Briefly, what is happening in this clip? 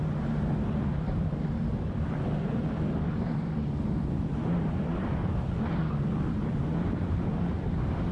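Jet ski engine running steadily at speed under the rush of water and wind on the microphone.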